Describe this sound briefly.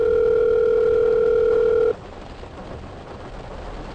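Heavy rain on a car windshield, a steady hiss.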